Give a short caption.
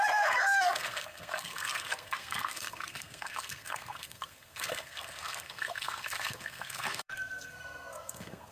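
Hands swishing and splashing herbs, chilies and cucumber in water in a stainless-steel bowl, washing them.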